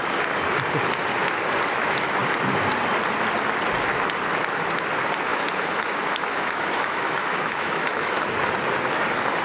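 Large audience applauding steadily: dense, even clapping that neither builds nor fades.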